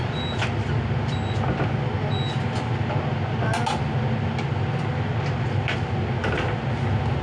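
Plastic lunch box and kitchenware knocking and clicking now and then as they are handled and taken down from a wall cupboard, the sharpest knock near the end. A steady low hum runs underneath.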